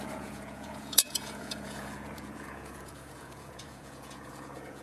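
A spoon stirring wet cake mix in a cast-iron Dutch oven, with one sharp clink of the spoon against the pot about a second in, over a steady low hum.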